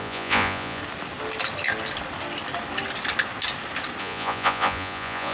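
A pot of spicy broth with rice and a raw egg simmering on the stove: irregular small bubbling pops and liquid sounds, with a few sharper clicks scattered through.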